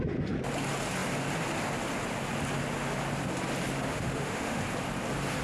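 Wind buffeting the microphone in gusts, then, from about half a second in, a steady rush of wind and water from a sailboat under way in open sea.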